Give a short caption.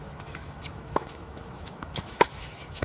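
Tennis rally on a hard court.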